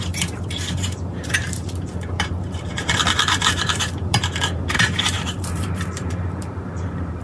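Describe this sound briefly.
Knife and fork cutting and scraping on a plate while eating.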